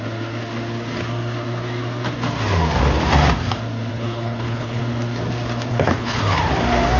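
Breville centrifugal juicer motor running steadily with a low hum while juicing purple cabbage. Twice, about two and a half seconds in and again near the end, the hum drops lower and turns rougher as the motor slows under the load of the produce.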